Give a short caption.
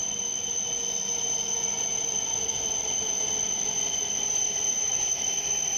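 W7 series Shinkansen train pulling into the platform and slowing.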